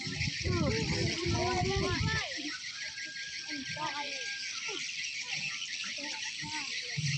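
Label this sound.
people talking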